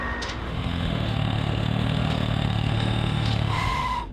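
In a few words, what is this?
truck engine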